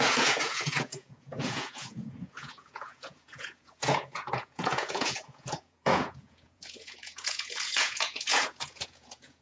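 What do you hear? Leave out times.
Hockey card pack being opened by hand.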